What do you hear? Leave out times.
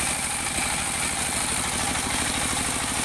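Diesel engine of a mobile band sawmill running steadily, driving the saw through a gearbox. The running is steady.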